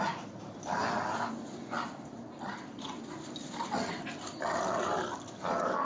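Two dogs play-fighting, growling and snarling in short bursts, the loudest near the end.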